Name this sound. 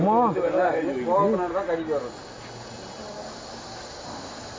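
snake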